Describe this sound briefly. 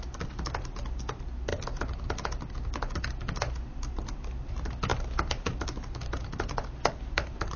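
Typing on a computer keyboard: a steady run of quick key clicks, over a faint low hum.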